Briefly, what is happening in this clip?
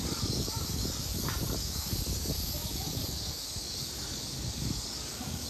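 Outdoor ambience: a steady high hiss with uneven low rumbling and faint, distant voices.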